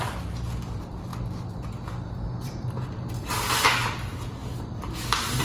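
A sheet of paper rustling and sliding on a wooden table as it is folded in half, with a louder rush of hands pressing down the fold about three and a half seconds in and a shorter one near the end.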